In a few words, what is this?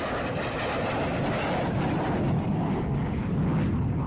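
jet aircraft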